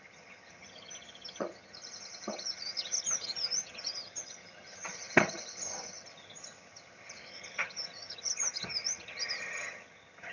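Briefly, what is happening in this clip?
Wild songbirds singing and chirping.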